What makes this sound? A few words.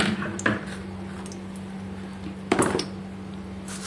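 pan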